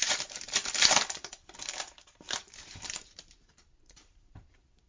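Foil wrapper of a trading-card pack crinkling and tearing as it is opened, a run of rustling bursts loudest about a second in, fading after about three seconds into a few faint ticks as the cards are handled.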